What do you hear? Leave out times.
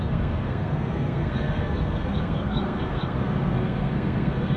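Jet airliner's engines running: a loud, steady rumble, with a few clusters of short high chirps over it.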